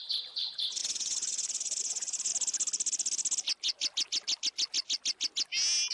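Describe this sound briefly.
Small songbird singing loud and close: a string of sharp, high chirps.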